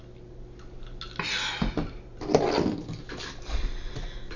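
Soft handling noises as things are moved and set down on a desk: a few light clicks and knocks, with rustling stretches about one and a half seconds in and again toward the end.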